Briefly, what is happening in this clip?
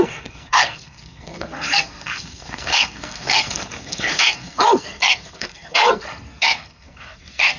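English bulldog barking over and over at a shop vacuum.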